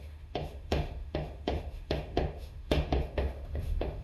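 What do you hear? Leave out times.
Chalk writing on a chalkboard: a quick run of short taps and scratchy strokes as characters are written one stroke at a time, coming in bursts with brief pauses between.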